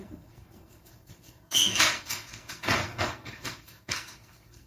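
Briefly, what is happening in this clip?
Aluminium stepladder being handled and moved, giving a few short scraping clatters with quiet gaps between them.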